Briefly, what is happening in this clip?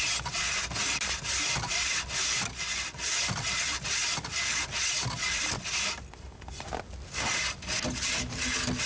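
A bow saw cutting a log.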